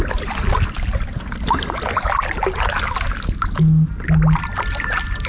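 A fishing kayak moving through calm creek water: small splashes and trickling of water along the hull as it glides forward.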